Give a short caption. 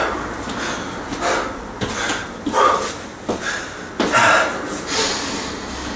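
A man breathing hard to recover after a high-intensity interval: several loud, breathy exhalations.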